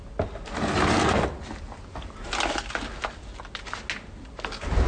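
Debris crunching and rustling in a run of irregular crunches, the loudest about a second in, with more near the middle and end.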